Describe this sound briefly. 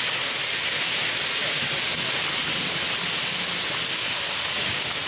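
A steady, loud rushing hiss like rain, with no distinct tones or knocks in it.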